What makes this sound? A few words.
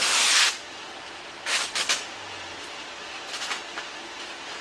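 tape roll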